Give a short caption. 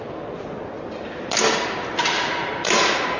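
10 m air pistols firing along the line.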